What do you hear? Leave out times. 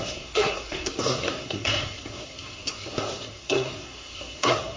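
A spoon scraping and knocking against a metal pan as chicken fry is stirred.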